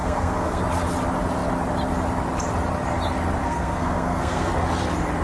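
A faint, steady low hum with a few short, faint bird chirps scattered through it.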